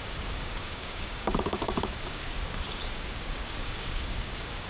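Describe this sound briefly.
Wind buffeting the microphone as a steady low rumble.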